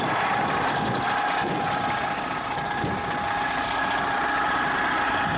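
The 1968 GMC truck's naturally aspirated Detroit Diesel 6-71 two-stroke engine running steadily, with a steady high whine over its sound.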